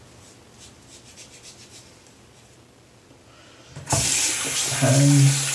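Bathroom sink tap turned on about three and a half seconds in, water then running steadily into the basin. A brief low hum sounds about a second after the water starts.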